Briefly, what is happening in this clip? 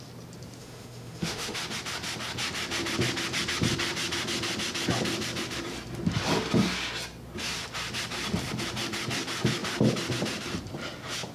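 A cloth rag rubbing oil stain into a bare, sanded oak chair seat.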